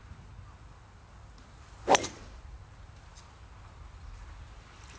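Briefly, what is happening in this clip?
Golf driver striking a ball off the tee.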